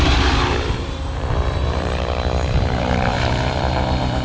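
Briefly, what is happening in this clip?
Blade 700X electric radio-controlled helicopter in flight: its main rotor and motor make a steady whine that swells and fades several times as it passes back and forth.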